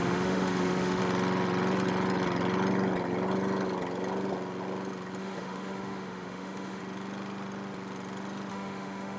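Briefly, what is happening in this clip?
Lawn mower engine running steadily while mowing.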